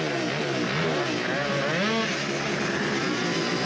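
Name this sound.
scooter engine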